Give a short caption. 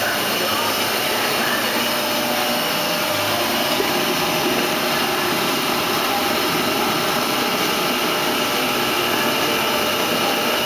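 Steady running noise of a gravimetric paint-filling line as it fills steel pails.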